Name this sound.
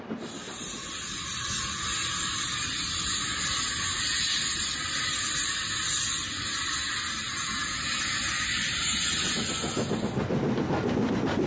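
model train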